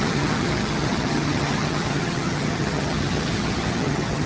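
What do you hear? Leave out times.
Ocean surf washing onto a sandy beach: a steady rushing noise, with wind buffeting the microphone.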